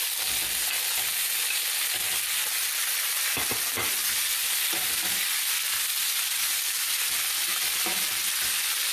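Tomato wedges, onion and bell pepper sizzling in hot oil in a nonstick frying pan, a steady hiss, while a wooden spatula stirs them, knocking and scraping against the pan a few times.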